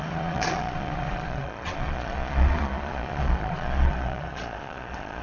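Steady low hum that stops about one and a half seconds in, then a few dull low thuds and scattered light clicks: handling noise and footfalls as the phone camera is carried across the pontoon boat's deck.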